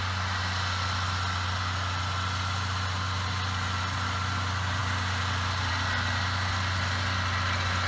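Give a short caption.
John Deere 4250's six-cylinder turbo diesel running steadily under load while it pulls a trailed mower through standing grass.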